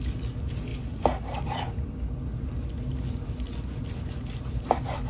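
A large knife slicing through a crusty smoked beef tenderloin on a plastic cutting board. There are many faint small clicks as the blade cuts, and the edge knocks sharply on the board about a second in and again near the end.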